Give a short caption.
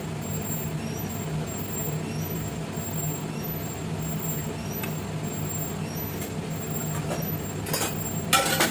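Steady low hum of a running fan or motor, with a few short metallic clinks as a steel spoon and pan are handled.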